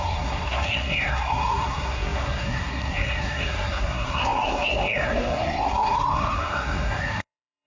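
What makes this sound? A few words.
siren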